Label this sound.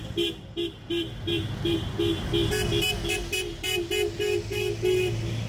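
car horn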